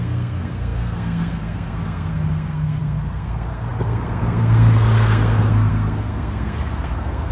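Low motor hum and rumble with a few steady pitched tones, growing louder about halfway through and then easing off.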